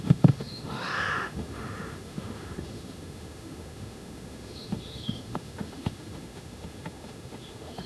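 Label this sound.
zebra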